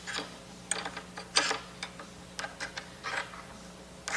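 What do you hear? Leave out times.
Bolt being tightened with an Allen wrench while a wrench holds the nut beneath: light metal clicks and taps of the tools on the bolt and bracket, coming irregularly throughout.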